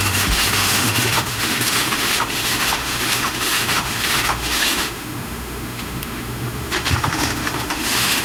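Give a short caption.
Catch Me If You Can 2 electric cat toy running: its motor whirs and the wand scrapes and ticks around under the fabric cover.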